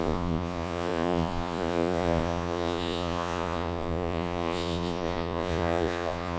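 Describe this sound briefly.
Wind buffeting the microphone, with small waves washing on the shore.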